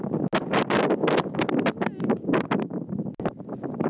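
Strong gusting wind buffeting a phone's microphone: a loud, irregular rumbling and crackling with uneven gusts.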